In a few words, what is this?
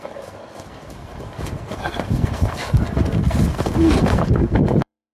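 footsteps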